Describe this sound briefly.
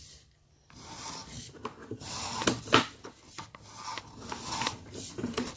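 Sewer inspection camera's push cable being pulled back out of the line, with irregular rubbing, scraping and clicking and two brief pauses, over a faint steady hum.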